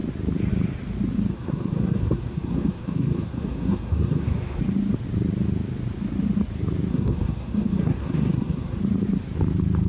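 Domestic cat purring up close, a faint low rumble, with a few soft knocks near the end as she butts her head against the phone.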